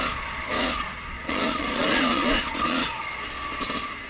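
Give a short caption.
Dirt bike engine revving up and down again and again as it is ridden along a trail.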